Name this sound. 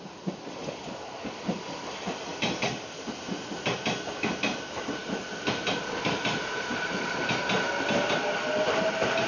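electric train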